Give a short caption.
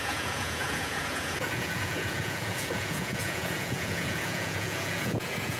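Steady machine-like workshop hum.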